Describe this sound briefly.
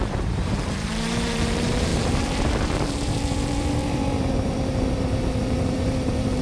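Quadcopter drone's electric motors and propellers humming under a steady rush of air noise, heard from its onboard camera.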